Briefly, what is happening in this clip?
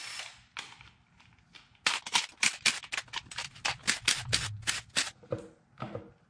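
A cordless driver runs in two short bursts, backing out the clutch-cover bolts on a Suzuki SV650 V-twin engine.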